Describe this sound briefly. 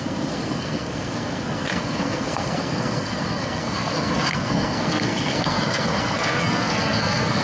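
Narrow-gauge steam locomotive hauling coaches, its running noise growing steadily louder as it approaches and passes, with a few scattered knocks and clanks.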